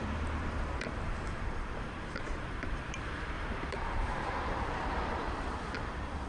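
Outdoor city street ambience: a steady low rumble with a handful of sharp clicks at irregular intervals, the loudest about a second in.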